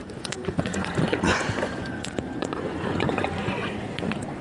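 Rope hauled hand over hand over the side of a wooden outrigger boat, raising a fish-trap line: scattered light knocks and taps over faint water sounds.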